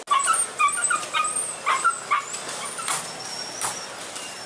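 Caged dogs yelping and whining in a string of short, high calls through the first half, then trailing off, with a couple of sharp knocks after about three seconds.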